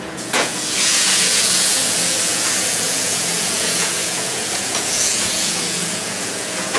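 Thin adobo-marinated pork steak laid on a hot flat-top griddle: a short knock about half a second in, then the meat sizzling steadily as it sears.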